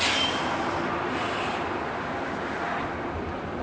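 Road and tyre noise heard inside the cabin of a Jaguar I-PACE electric robotaxi driving along a city street: a steady hiss and rumble with no engine note. A brief faint high tone sounds right at the start.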